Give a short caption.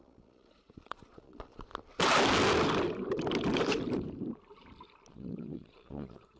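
Sea water washing around a camera held at the surface.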